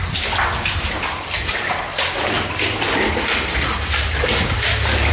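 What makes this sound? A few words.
footsteps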